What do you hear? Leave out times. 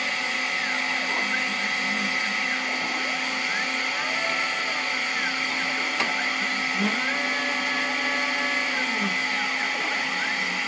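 CNC 3018 engraving machine running a laser engraving job: a steady hum, over which the stepper motors whine, their pitch rising and falling as the axes speed up and slow down between moves.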